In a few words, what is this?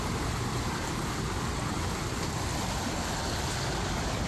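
ambient noise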